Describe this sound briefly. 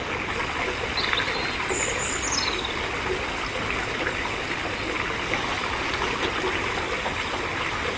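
Steady rush of running water.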